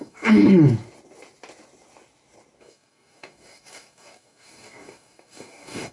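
Light rustling and crinkling of a tripod's black drawstring carry bag being worked open, with small clicks and a sharper rustle near the end as the tripod legs slide out. About half a second in, a brief loud vocal sound falling in pitch.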